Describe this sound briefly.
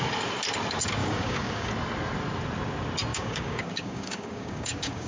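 Hand tools clicking and clinking on metal in short scattered bursts as the wiring and bolts of the old starter on a slant-six engine are worked loose.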